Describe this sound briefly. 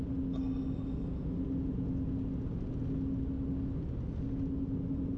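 Car driving at steady road speed, heard from inside the cabin: a continuous low rumble of tyres and engine with a steady hum.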